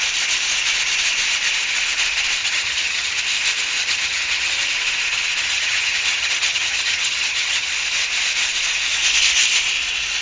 Soundscapes > Indoors
Pressure cooker working Panela de pressão
domestic-sounds, paneladepressao, pressurecooker